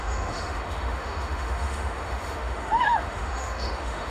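Small birds singing in the trees, thin high chirps and whistles, over a steady low rumble of wind on the microphone. About two and a half seconds in comes one short, louder call.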